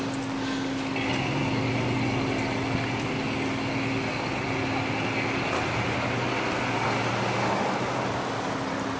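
Street traffic with a steady low hum; a minivan drives slowly past close by near the end, its tyres and engine swelling briefly.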